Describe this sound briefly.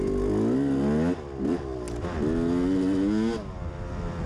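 Yamaha YZ250 two-stroke dirt bike engine under hard riding, revving up and falling back over and over as the throttle is opened and shut, with several brief drops where the throttle is chopped.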